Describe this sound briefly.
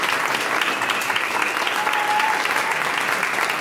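Audience applauding, the clapping slowly tapering off.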